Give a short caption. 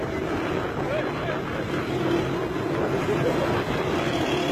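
Small motorcycle engine running steadily as the bike rides along, with wind on the microphone.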